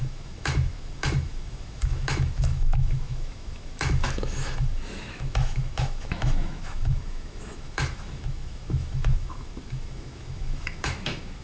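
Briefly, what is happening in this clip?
About a dozen sharp computer mouse clicks at irregular intervals, over a low rumble.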